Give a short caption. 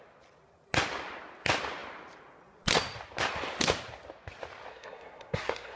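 Shotgun shots fired in strings, each a sharp report with a short ringing echo.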